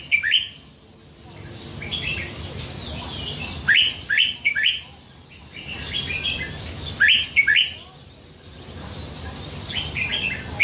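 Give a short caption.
Red-whiskered bulbul singing in its cage.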